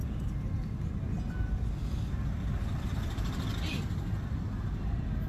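Steady low rumble of a car heard from inside the cabin, with a couple of faint short tones about a second in and near the end.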